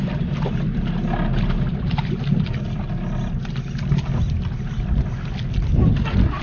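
Steady low rumble of a small fishing boat at sea, with wind on the microphone and a few faint knocks and clicks.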